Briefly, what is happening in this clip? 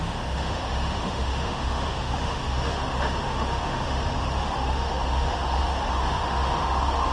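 Wind noise on the microphone: a steady rushing with an uneven low rumble.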